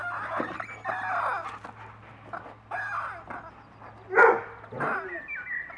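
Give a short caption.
Rubber squeaky duck being squeezed over and over in a golden retriever's jaws, giving a string of wavering, squawk-like squeaks.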